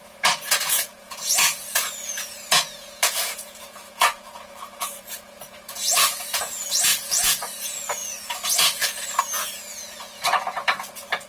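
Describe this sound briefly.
Irregular knocks, taps and scraping of pine framing boards and hand tools.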